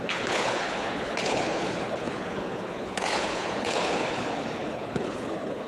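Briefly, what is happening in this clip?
A bare-hand Basque pelota rally.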